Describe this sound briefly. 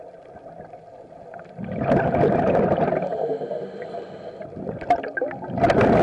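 Scuba diver's regulator breathing underwater, heard through the camera housing.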